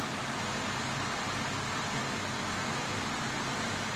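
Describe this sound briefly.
Steady, unchanging mechanical rushing noise with a faint low hum underneath and no distinct events.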